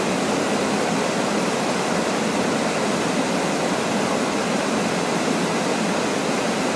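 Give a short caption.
Inversnaid Falls waterfall: water falling steadily, an even hiss with little deep rumble.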